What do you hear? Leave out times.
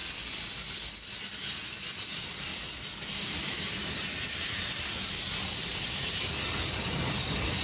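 Loaded autorack freight cars rolling by: a steady noise of steel wheels on rail with high-pitched wheel squeal running over it.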